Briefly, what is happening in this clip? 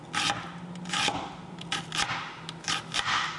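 Kitchen knife slicing red onion on a plastic cutting board.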